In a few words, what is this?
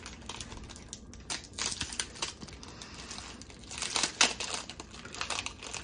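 chip bag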